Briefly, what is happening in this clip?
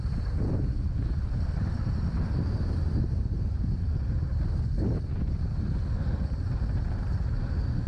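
Mountain bike riding down a trail: steady wind buffeting the microphone over a low rumble from the bike rolling on rough ground.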